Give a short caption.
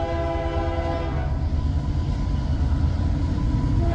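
Train locomotive's multi-note air horn sounding four blasts: long, short, long, long.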